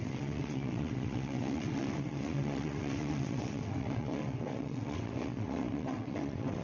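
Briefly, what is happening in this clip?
Kahuripan passenger train running on the rails.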